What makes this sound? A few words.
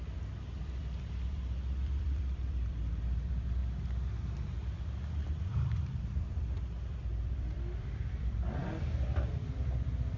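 car engine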